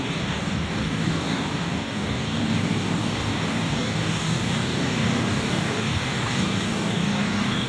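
Busy city street ambience: a steady rumble of road traffic with faint voices of passers-by.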